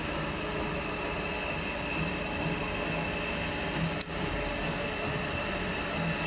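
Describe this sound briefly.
Narrow-gauge steam locomotive approaching from a distance.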